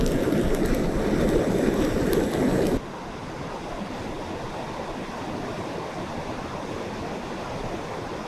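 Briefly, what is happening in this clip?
Butane gas torch running with a steady roar as it lights kindling, with a few sharp crackles from the twigs catching.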